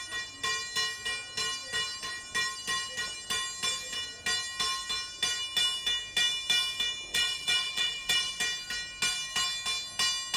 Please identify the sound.
Sound effects > Objects / House appliances
Artisan hammers Bronze, Marrakesh, Morocco. Recorded with a phone.